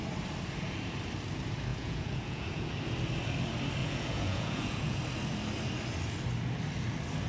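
A motor engine running steadily at a low, even rumble, with no change in speed.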